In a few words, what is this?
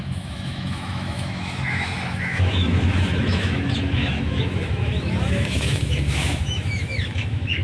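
bird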